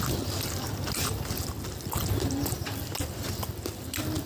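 Close-miked chewing mouth sounds: sharp wet clicks and smacks about once a second, the loudest right at the start.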